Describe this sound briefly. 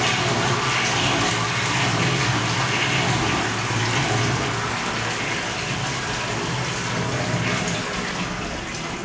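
Toilet with a wall-mounted cistern flushing: a thump as the flush is worked.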